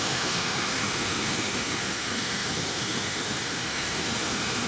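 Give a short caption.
Southern Railway Merchant Navy class steam locomotive Clan Line blowing off steam from the top of its boiler while standing: a loud, steady hiss that holds at one level throughout.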